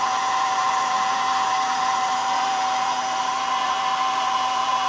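Steady whine of the blower that draws woodgas from the gasifier up to the flare burner, two even tones over a constant hiss.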